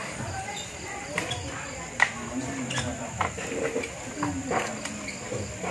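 Low, indistinct background chatter of people talking, with a handful of scattered sharp clicks and pops, the loudest a little past one and a half seconds in.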